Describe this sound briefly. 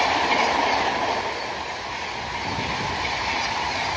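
Express train coaches rumbling and clattering steadily along the track.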